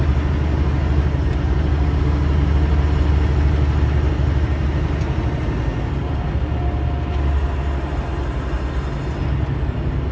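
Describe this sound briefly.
Steady low rumble of a car driving on a paved road, heard from inside the cabin.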